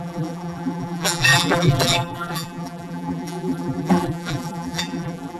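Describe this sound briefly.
Cutlery clinking against plates and bowls on a dining table.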